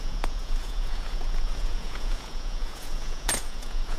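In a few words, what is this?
taps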